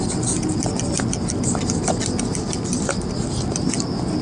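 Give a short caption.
Pen scratching and tapping on paper held on a clipboard.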